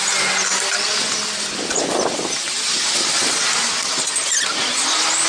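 Small clicks and rustles of wires and a small circuit board being handled, over steady outdoor background noise.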